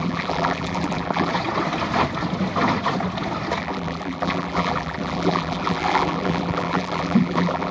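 Water splashing and gurgling along the plywood hull of a Goat Island sailing skiff under way, mixed with wind, with one sharper slap about seven seconds in.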